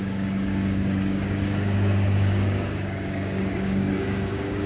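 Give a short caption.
Gasoline walk-behind lawn mower engine running steadily.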